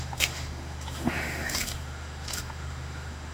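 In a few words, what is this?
mouth noises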